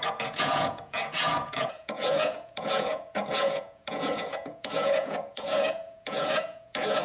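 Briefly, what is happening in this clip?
Hand file stroking back and forth across a forged steel carabiner clamped in a vise.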